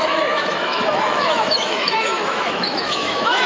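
A basketball being dribbled on a hardwood court, with steady arena crowd chatter.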